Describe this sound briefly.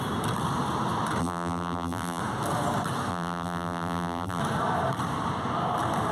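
Steady rushing noise with faint basketball bounces on a hard court floor.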